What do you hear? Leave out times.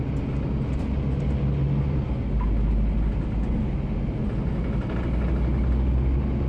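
Scania CN230UB bus's diesel engine running under way, heard from inside the passenger saloon: a steady low engine drone over road and tyre noise, with a few light rattles.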